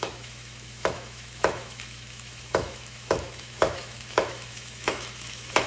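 A ceramic knife slicing through a carrot onto a flexible plastic cutting board, about nine sharp knocks at roughly half-second intervals. Underneath, a steady sizzle of chicken frying in a hot pan.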